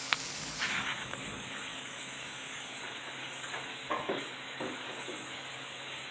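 Heavy hurricane rain falling steadily, a continuous hiss, with one sharp click just after the start.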